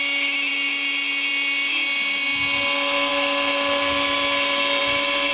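Inventables X-Carve CNC spindle cutting MDF with a 1/8-inch two-flute downcut spiral bit, a steady high whine.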